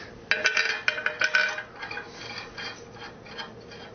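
Steel socket-head cap screws clinking against a steel mounting plate as they are dropped into its holes by hand: a quick run of sharp metallic clinks with brief ringing about half a second in, then a few fainter clicks.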